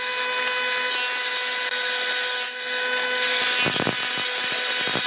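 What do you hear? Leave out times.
Combination jointer-planer running with a steady high machine whine over the noise of its cutterhead as boards are fed through the thicknesser.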